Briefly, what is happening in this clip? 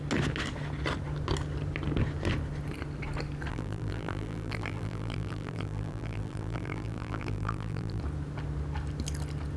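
Close-up eating sounds of someone chewing salmon sashimi and rice.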